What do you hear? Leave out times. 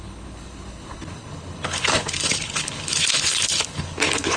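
Packaging being handled while a parcel is unpacked: cardboard box flaps, plastic bubble wrap and tissue paper rustling in irregular bursts, with short quiet gaps between them.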